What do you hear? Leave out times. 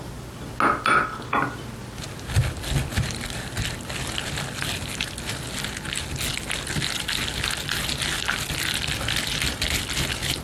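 Spatula stirring chopped onion, sweet corn and mayonnaise in a glass bowl: a faint, continuous wet scraping and squishing.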